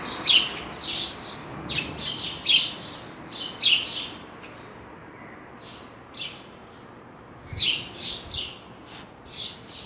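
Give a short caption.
Small birds chirping.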